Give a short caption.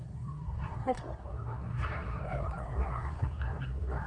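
Young chickens clucking and calling.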